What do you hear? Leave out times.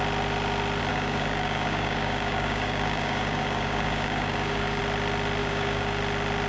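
Small inboard marine diesel engine idling steadily, running on its own again after its fuel filters were changed and the air bled from the fuel system with the feed pump.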